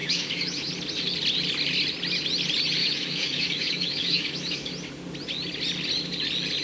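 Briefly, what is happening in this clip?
Many small birds chirping densely and overlapping.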